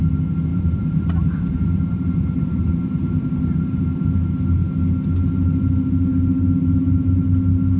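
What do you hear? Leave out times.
Steady low drone in a parked airliner's cabin, with a faint constant high whine.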